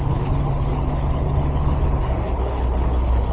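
Car interior noise while driving: a steady low engine and road rumble, the drone shifting in pitch a little past halfway.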